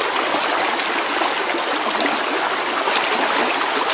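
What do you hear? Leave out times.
River water rushing over a salmon pool, a steady noise of flowing current.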